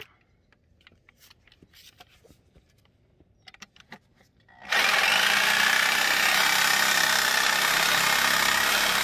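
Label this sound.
reciprocating saw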